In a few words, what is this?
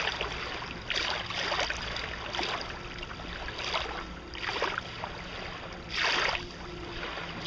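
water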